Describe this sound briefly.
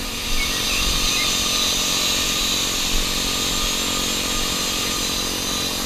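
Blade 130X electric RC helicopter's rotors and motor whirring steadily as it hovers and sets down.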